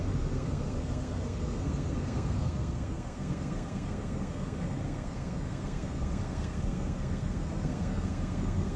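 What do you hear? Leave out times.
Road and engine noise inside a moving car: a steady low rumble with tyre hiss.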